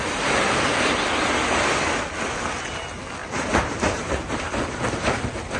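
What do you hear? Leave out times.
Dry grain feed (flaked barley and corn mix) shifting and rustling as it is worked by hand.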